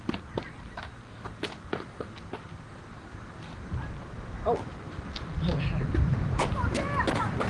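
Outdoor ambience: a low rumble that grows louder in the second half, with scattered light clicks and taps, the sharpest ones near the end.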